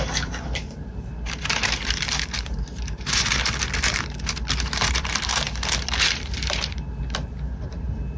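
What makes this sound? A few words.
paper wrapper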